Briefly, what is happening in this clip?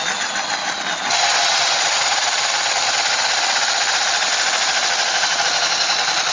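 Small plastic toy cars' gearboxes whirring and rattling as they roll through shallow water, with a thin whine that falls in pitch within several stretches. The sound changes abruptly several times where clips are joined.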